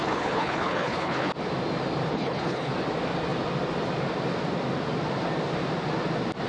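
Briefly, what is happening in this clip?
Steady rushing noise of the ferry Ogasawara Maru under way, wind and water with a low hum underneath.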